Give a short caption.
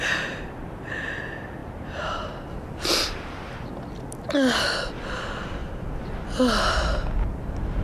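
A young woman crying quietly: a string of sighing, gasping breaths and small high whimpers.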